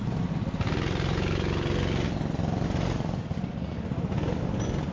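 Go-kart engines idling together on the starting grid, a steady pulsing rumble from the kart close by.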